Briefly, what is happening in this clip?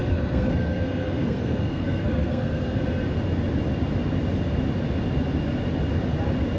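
Steady interior noise of a Mumbai Metro MRS-1 car, with faint steady high tones over it.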